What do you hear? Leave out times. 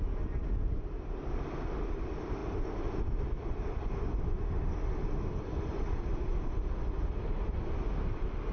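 Boeing 787-9 airliner's Rolls-Royce Trent 1000 turbofans running at taxi power as it rolls slowly past.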